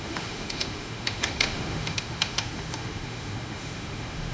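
About ten light, sharp clicks and ticks, mostly in the first three seconds, from a hex key and bolts being handled and fitted as bolts are tightened into a wooden tabletop.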